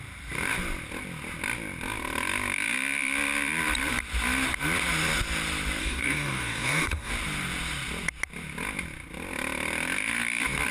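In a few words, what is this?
dirt bike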